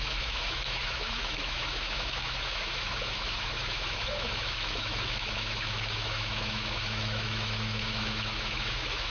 rudolstadt, anger, fountain
At the square in front of the historical Schiller theatre.
The sound of a fountain. In the background traffic and a train passing by.
soundmap d - topographic field recordings and social ambiences
Rudolstadt, Germany, 6 October 2011